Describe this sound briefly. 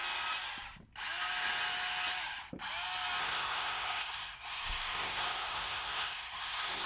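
Battery-powered Stihl chainsaw cutting into a softwood log to round over the corners of a carved pumpkin stem.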